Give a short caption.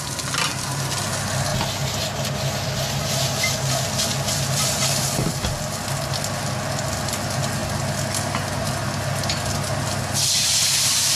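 Squid frying in a hot nonstick pan, with tongs clicking against the pan as the pieces are turned, over the steady hum of the extractor fan.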